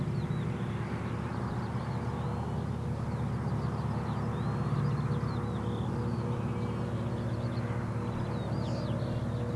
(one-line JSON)
{"title": "Pause Cellos", "date": "2011-06-02 12:00:00", "description": "A circle of 24 wood and steel cello bodies and drums with extra long necks. each has one string.Distant cattle grid and Cumbrian sheep.", "latitude": "54.16", "longitude": "-3.10", "altitude": "132", "timezone": "Europe/London"}